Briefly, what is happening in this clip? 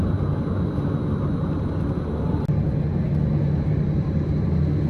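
Gornergrat Railway electric rack train running, heard from inside the carriage as a steady low rumble.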